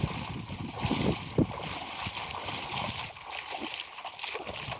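Gusty wind rumbling on the microphone over the splash and lap of shallow river water as a person wades through it. A few sharper splashy bumps come in the first two seconds.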